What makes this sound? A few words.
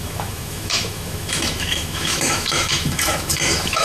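cutlery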